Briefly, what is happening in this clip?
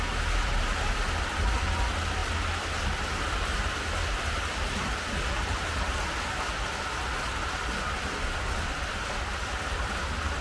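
H0-scale model trains running on the layout's track: a steady rushing noise with a low rumble underneath.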